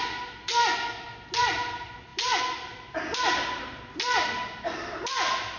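Bamboo shinai strikes in kendo practice, landing in a steady rhythm about once a second, seven times. Each strike comes with a short shout that drops in pitch at its end.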